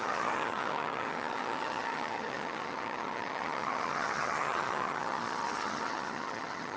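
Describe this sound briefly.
Jet engines of Boeing 777-300 airliners on landing and rollout: a continuous rushing roar that swells and eases several times.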